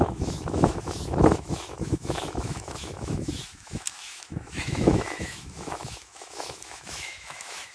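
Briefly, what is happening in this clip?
A grooming comb is drawn through a German Shepherd's thick coat in repeated, irregular strokes. It rasps and rustles close to the microphone, with quieter pauses between bouts.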